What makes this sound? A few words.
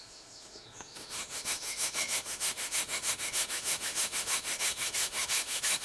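hand saw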